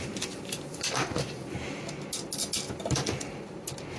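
Scattered small metallic clicks and taps of a precision screwdriver and screws being driven into the back cover of a small stepper motor, the loudest about a second in and a quick cluster a little after the middle.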